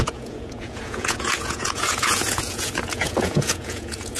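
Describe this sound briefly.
Unboxing handling noise: plastic packaging crinkling and rustling, with scattered sharp clicks and knocks as the box and parts are handled.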